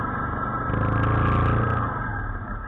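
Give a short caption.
ATV (quad bike) engine running under way at varying throttle, picked up close from the machine's front rack.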